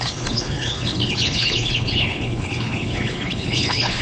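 Small birds chirping and calling in quick, short notes over faint steady background noise. A louder noise starts near the end.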